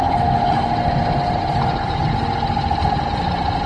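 Waterpulse V660 countertop water flosser's electric pump motor running just after being switched on, a steady hum with a constant whining tone.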